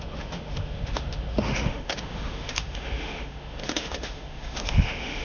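Irregular clicks and rustling as a hooked redfish is reeled in and landed from the bank, with a dull thump about five seconds in.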